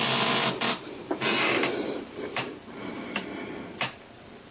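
Hand rubbing and pressing down on the foam insert of an aluminium flight case: two short soft rustles, followed by a few separate sharp clicks.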